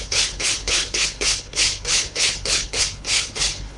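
Small finger-pump spray bottle misting water over soil, pumped rapidly in a steady rhythm of about three to four short hissing spritzes a second, stopping shortly before the end.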